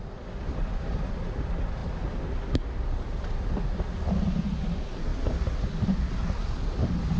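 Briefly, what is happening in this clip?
Wind buffeting an action-camera microphone over the low rumble of a vehicle driving along a rough, rocky dirt track.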